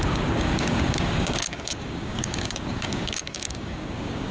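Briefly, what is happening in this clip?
Steel via ferrata carabiners clinking and jangling against each other and the steel safety cable.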